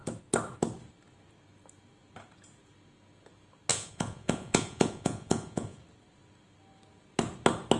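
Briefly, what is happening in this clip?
Stone pestle pounding boiled jengkol beans flat on a stone mortar (cobek, ulekan).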